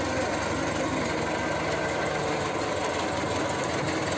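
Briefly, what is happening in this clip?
HMT 5911 2WD tractor's diesel engine running steadily under load as it pulls a trailer heavily loaded with sugarcane, growing gradually louder as it approaches.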